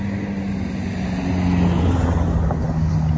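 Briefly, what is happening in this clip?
A car drives past on a wet road.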